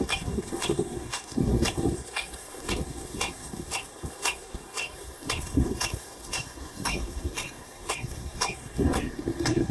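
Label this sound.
sprinkler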